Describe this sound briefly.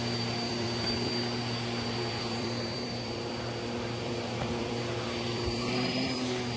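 Vacuum cleaner running with a crevice tool on a shag rug, sucking up paper heart cut-outs: a steady motor whine with scattered small clicks.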